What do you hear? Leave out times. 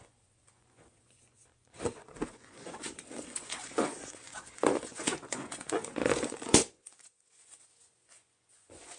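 Fingernails scratching and picking at a stretched latex balloon in irregular bouts.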